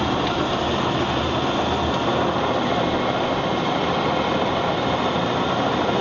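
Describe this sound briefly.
Drill press running steadily as a small bit drills handle screw holes through a steel knife blank clamped in a drilling fixture.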